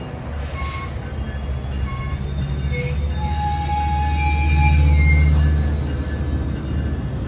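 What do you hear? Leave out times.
Double-deck passenger train cars rolling past along the platform: a steady low rumble from the wheels and running gear.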